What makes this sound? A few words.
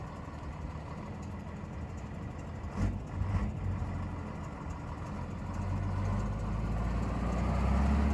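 truck engine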